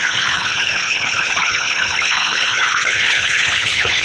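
Irrigation water flowing faintly and steadily along a soil furrow, with a couple of small ticks near the end.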